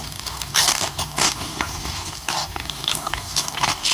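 Close-miked chewing of crispy lechon kawali (deep-fried pork belly), its crackling skin crunching in irregular sharp snaps, loudest around a second in.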